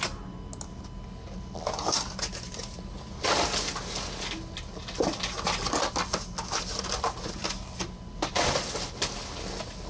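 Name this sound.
plastic wrapper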